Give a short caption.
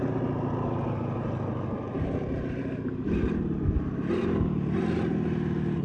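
Traxxas TRX-4 RC crawler's electric motor and gearbox whining in spurts, the pitch rising and falling with the throttle, over the hiss of running and splashing water as the truck wades a shallow stream.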